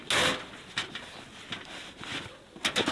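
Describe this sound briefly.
Snow Peak folding steel fire pit clanking and rattling as it is folded and pushed into its canvas carry bag, with the bag's fabric rustling.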